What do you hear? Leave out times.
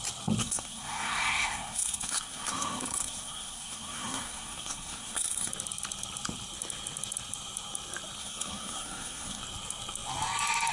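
Kittens eating from a dish, a steady scatter of small chewing and licking clicks, with a cat meowing a few times, short wavering calls.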